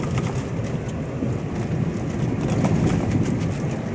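Steady engine and tyre noise inside a moving Mahindra Bolero's cabin, with scattered faint ticks.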